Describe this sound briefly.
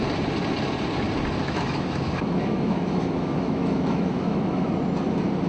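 Engines of heavy roadworks vehicles, dump trucks and a road roller, running steadily.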